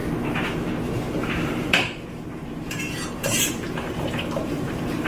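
Metal pasta server clinking and scraping against a stainless steel pot as cooked spaghetti is lifted out and moved into another pan, with a sharp clank about one and a half seconds in and a few lighter clinks, over a steady low hum.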